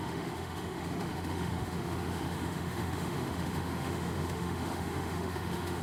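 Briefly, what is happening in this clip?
Kubota rice combine harvester running steadily as it cuts rice, its diesel engine giving a continuous heavy hum.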